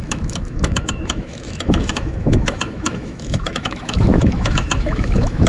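Small waves slapping and knocking against a plastic fishing kayak's hull in irregular sharp clicks, over a low wind rumble on the microphone that swells and fades.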